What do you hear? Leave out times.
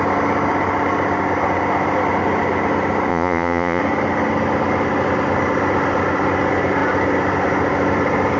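Boat engine running steadily at cruising speed, with the rush of water from the hull and wake.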